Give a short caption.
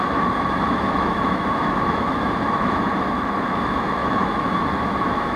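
Aprilia SR 150 scooter's single-cylinder engine and drive cruising steadily at highway speed, mixed with wind rushing past the camera. There is a constant hum and an even rush.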